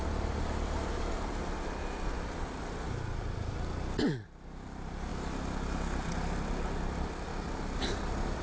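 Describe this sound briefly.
Steady riding noise of a motor scooter on the move, picked up by a microphone inside the rider's helmet: a loud, even rush with the engine low underneath.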